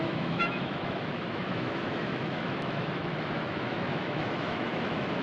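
Dense city traffic: many small cars and lorries running past, a steady mix of engine noise and tyres, with a short horn toot about half a second in.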